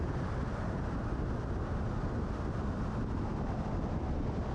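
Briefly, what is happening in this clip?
Steady wind rush over the microphone of a motorcycle cruising at highway speed, with the engine's even drone underneath.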